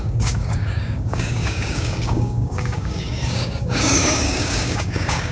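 A person breathing close to the microphone, with a swell of breath about three and a half seconds in and a few faint handling clicks.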